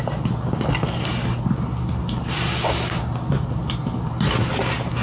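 Sticky slime being pressed and dragged with a lipstick: small wet clicks and crackles, with two brief hissing squelches, about two and a half and four and a half seconds in.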